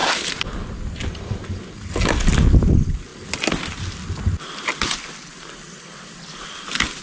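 Rustling with several sharp clicks or snaps, and a low rumble that cuts off suddenly a little past halfway.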